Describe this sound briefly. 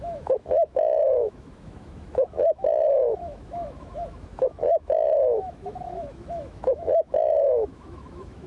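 Spotted dove cooing.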